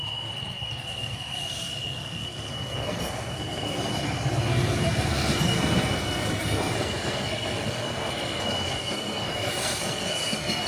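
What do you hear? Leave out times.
Bangladesh Railway intercity passenger train passing close by.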